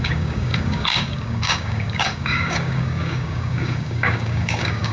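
Eating sounds: about six short, sharp crunches and clicks spread over a few seconds, the loudest about a second in, over a steady low hum.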